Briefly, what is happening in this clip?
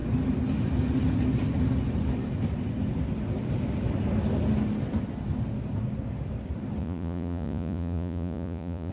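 Trenitalia double-deck regional electric train pulling out of the platform and passing close by: steady motor hum over wheel rumble.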